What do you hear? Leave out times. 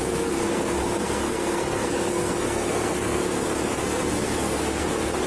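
Go-kart engine running hard, heard from on board the kart.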